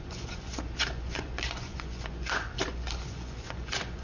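A deck of cards being shuffled by hand: soft papery rustle broken by irregular sharp card clicks, the loudest snap about two and a half seconds in.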